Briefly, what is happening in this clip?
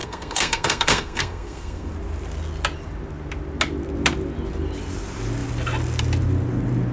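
Metal hard-drive caddy being handled and fitted into the sheet-metal chassis of an all-in-one PC: irregular clicks and knocks, with a few sharper clacks, over a low steady hum.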